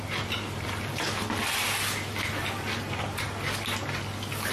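Small clicks and a brief rustle of people eating pizza at a table, handling food and dip pots, over a steady low hum.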